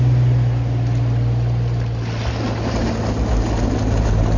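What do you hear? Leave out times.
Compact loader's diesel engine running steadily, its pitch shifting as it works.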